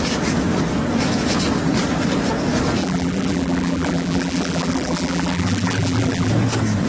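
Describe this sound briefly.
A litter of young puppies suckling at their mother: soft, irregular smacking and clicking sounds over a low room hum.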